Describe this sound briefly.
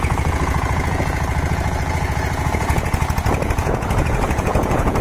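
Single-cylinder diesel engine of a two-wheel power tiller running with a steady, rapid beat of firing strokes while it drives the tiller through the mud under load.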